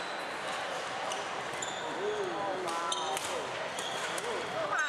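Badminton doubles rally on a wooden sports-hall floor: sharp racket hits on the shuttlecock and short, high shoe squeaks, over steady hall noise with voices.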